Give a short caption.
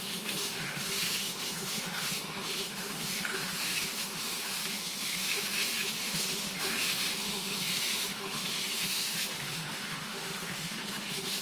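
Steady splashing of a water jet from a calf milk mixer's pump-fed recirculating hose into its tank, wetting calf milk powder as it is poured in.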